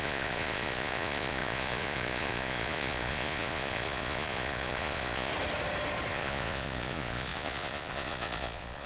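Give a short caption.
Freight train of ore cars rolling past close by, steel wheels clattering on the rails.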